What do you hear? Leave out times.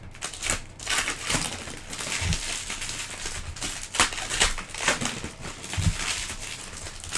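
Foil trading-card pack wrappers crinkling and rustling in the hands as packs are torn open and the cards slid out, in an uneven run of sharp crackles throughout.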